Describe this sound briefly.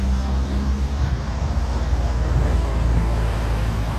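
City road traffic: cars driving past close by.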